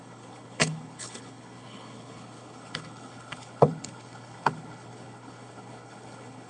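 A handful of sharp clicks and knocks, about seven in four seconds, the loudest near the middle, over a faint steady low hum.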